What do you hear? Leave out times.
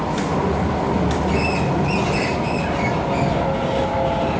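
Singapore MRT electric train running at speed, heard from inside the carriage: a steady rumble of wheels on track under a motor whine that slowly shifts in pitch.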